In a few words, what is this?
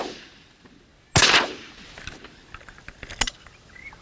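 shotgun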